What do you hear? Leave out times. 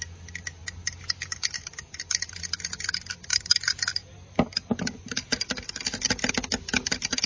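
Metal teaspoon stirring ice and juice in a drinking glass, a fast run of clinks against the glass.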